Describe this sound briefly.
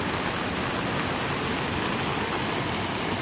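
Floodwater rushing past in a fast torrent: a steady, loud rush of water.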